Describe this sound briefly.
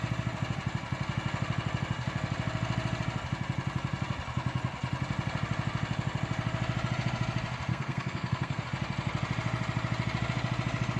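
Small engine running steadily at constant speed, driving the rotating stirrer of a cassava-flour roasting pan.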